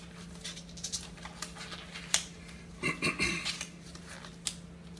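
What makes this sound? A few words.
room tone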